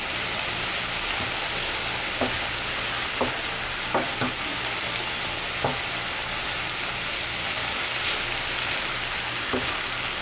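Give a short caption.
Julienned radish sizzling steadily in a frying pan as it is stir-fried, cooking down in the water it releases. A few light, irregular clicks of a wooden spatula against the pan.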